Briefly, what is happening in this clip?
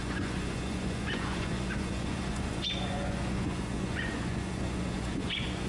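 Scattered short bird chirps.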